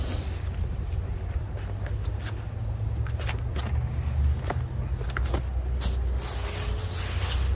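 Scattered light clicks and scuffs of boots, rope and platform as a person shifts his weight on a rope-tethered tree saddle platform and steps down off it, over a low steady rumble. A rustling hiss comes in for the last two seconds.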